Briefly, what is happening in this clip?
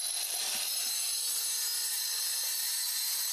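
Handheld angle grinder cutting a natural flagstone: the motor's high whine over the gritty rasp of the disc in stone, starting abruptly and running steadily.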